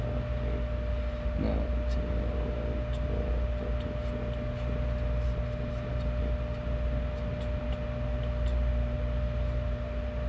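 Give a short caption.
A steady electrical hum with a constant mid-pitched tone, with a few faint ticks.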